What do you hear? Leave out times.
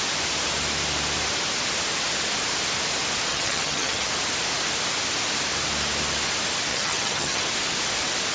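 TV static: a steady, even hiss of white noise, brightest in the high end, holding the same level throughout.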